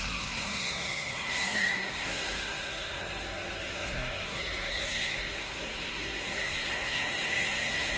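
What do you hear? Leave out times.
Large electric RC scale model helicopter, a Vario SA-341/342 Gazelle with a 2.36 m main rotor, lifting off and flying: a steady electric-motor and rotor whine with blade swish, its high tones sliding up and down as the model climbs and moves about.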